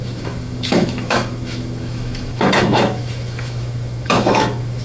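A few faint, brief clicks of metal burner caps and bases being lifted off a gas cooktop, coming a second or so apart, some in quick pairs.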